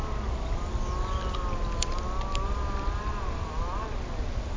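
Spinning reel being cranked during a lure retrieve: a faint gear whine that wavers in pitch with the turning of the handle for about four seconds, then stops.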